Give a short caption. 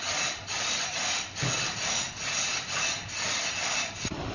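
Horizontal band sawmill running, its blade cutting through a large red incense wood log.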